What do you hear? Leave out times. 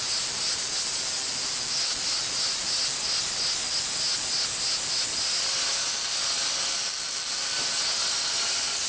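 Handheld angle grinder grinding metal: a loud, steady grinding hiss, with a thin high whine that comes and goes.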